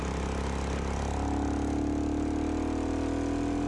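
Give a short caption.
On-board sound of a classic Ducati bevel-drive single-cylinder four-stroke racing motorcycle at race speed.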